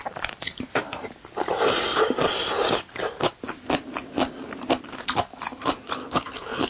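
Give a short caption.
Close-miked chewing of soft, chewy tteokbokki rice cakes in spicy sauce: a steady stream of wet mouth clicks and smacks.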